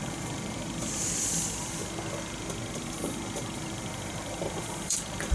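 A quiet sip of beer from a stemmed glass, with a soft slurping hiss about half a second in. Near the end there is a click and a light knock as the glass is set down on the table.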